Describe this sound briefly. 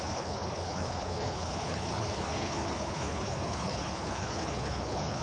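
Dodge Ram's Cummins turbo-diesel inline-six engine idling steadily, with a low, even rumble.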